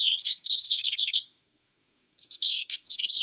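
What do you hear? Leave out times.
House wren singing.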